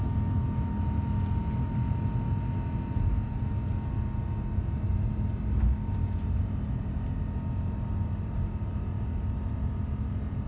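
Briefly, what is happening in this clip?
Rolls-Royce Trent XWB turbofans of an Airbus A350 at full takeoff thrust, heard from inside the cabin: a loud, steady rumble with a steady high tone running through the climb-out.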